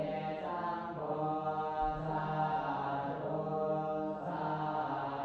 Luang Prabang, Wat Mai, Ceremony
End of ceremony
Luang Prabang, Laos